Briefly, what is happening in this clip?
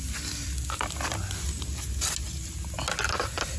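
Scattered clicks and scrapes of bamboo sticks and a grilled chicken being lifted off a wire grill and set down on a plastic plate.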